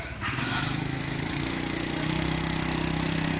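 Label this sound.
vehicle engine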